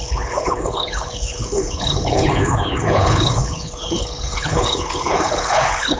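African elephant herd drinking at the water's edge: low rumbles and water sloshing, which swell around the middle and near the end. Birds call over it, a short high note about once a second and several falling whistles.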